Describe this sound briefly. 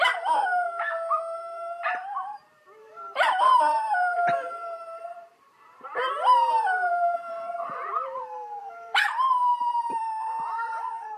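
A dog howling along with a recording of her own howling played from a laptop's speaker.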